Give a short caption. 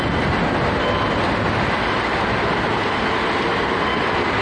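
Commuter train approaching and rolling over a level crossing.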